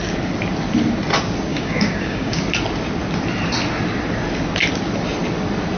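Eating by hand: fingers squishing and mixing rice against a steel plate, with wet chewing and a few short, sharp clicks, the sharpest about four and a half seconds in.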